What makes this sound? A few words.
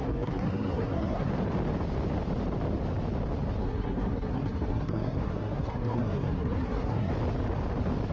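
police siren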